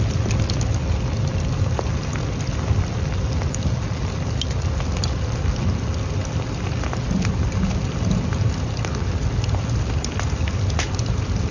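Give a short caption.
Glowing charcoal embers crackling under foil-wrapped chicken grilling directly on them.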